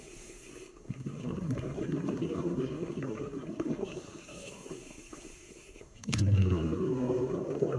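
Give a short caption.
Scuba diver breathing through a regulator underwater: a short hiss on each inhale.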